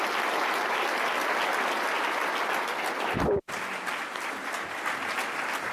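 Audience applauding a welcome, a dense patter of many hands clapping. About three and a half seconds in there is a low thump and the sound cuts out for an instant, then the applause carries on more quietly and dies away.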